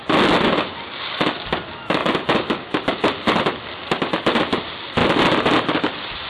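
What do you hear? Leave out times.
Aerial fireworks shells bursting overhead.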